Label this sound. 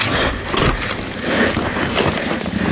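motorcycle engine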